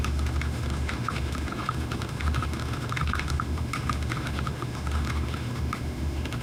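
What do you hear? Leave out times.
Continuous fast typing on a 60% mechanical keyboard with Cherry MX linear switches.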